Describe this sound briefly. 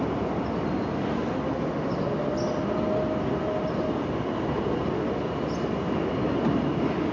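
R143 subway train moving slowly along an elevated station platform with a steady rumbling run of noise.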